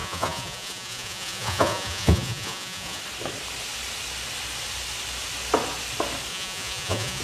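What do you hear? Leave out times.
Knife slicing chunks off a peeled pineapple, with scattered knocks and taps as the pieces drop into a small bowl.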